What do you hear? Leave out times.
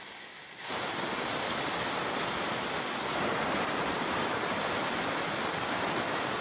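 Compressed air hissing out of the bleed valve of a Hatsan high-pressure PCP foot pump as the filling line is depressurised from about 200 bar.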